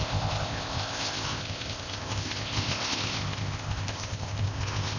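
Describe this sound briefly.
Model train running on the layout's track: a steady motor hum with a light clicking rattle of wheels over rail joints and points.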